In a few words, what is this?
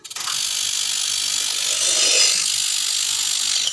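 gas hiss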